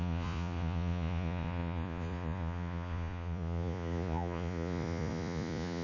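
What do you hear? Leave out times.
Heavy truck's diesel engine running steadily at idle, with a few short knocks or air hisses.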